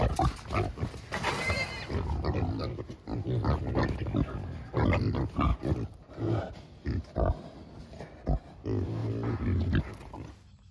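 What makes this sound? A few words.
pig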